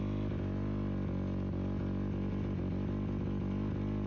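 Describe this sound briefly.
Yamaha four-stroke single-cylinder enduro bike engine running hard.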